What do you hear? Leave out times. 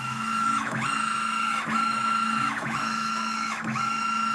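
Stepper motor and leadscrew driving the Y-axis table of a CNC-converted G0704 milling machine back and forth at about 331 inches per minute.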